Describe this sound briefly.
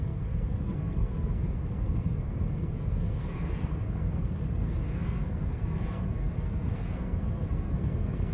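Road noise inside a moving car's cabin: a steady low rumble of engine and tyres, with a few faint brief swishes now and then.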